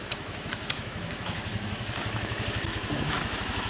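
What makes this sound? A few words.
scooter engine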